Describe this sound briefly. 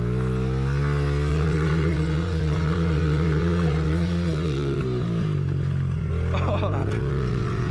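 Honda CRF50 pit bike's small single-cylinder four-stroke engine heard from on board under racing throttle, its pitch climbing as the throttle opens and dropping as it eases off, several times over.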